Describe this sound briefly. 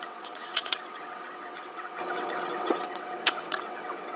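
Sparse light clicks and taps from small parts being handled while a cabinet is put together, with soft rustling in between and a faint steady hum underneath.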